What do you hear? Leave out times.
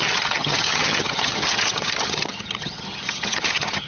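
Woven polypropylene sack rustling and crinkling as hands handle and open it, with zucchini shifting inside. The rustling is loud and uneven.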